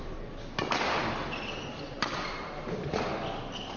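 Badminton rally: rackets striking the shuttlecock about once a second, four sharp hits, each ringing on in the echoing hall, with a couple of short high squeaks from shoes on the court floor between them.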